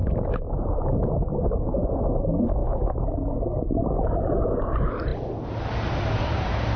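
A waterproof camera's microphone plunges under water a fraction of half a second in, and everything turns to a muffled underwater rush with scattered clicks and knocks. About five and a half seconds in it comes back up into the open-air rush of the water park's splashing water.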